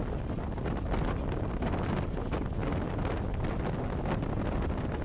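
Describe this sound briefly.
A train running along the track, heard from a carriage window: a steady low rumble with wind rushing over the microphone and many light clicks.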